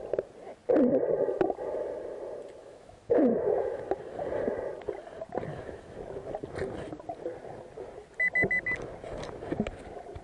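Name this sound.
metal detector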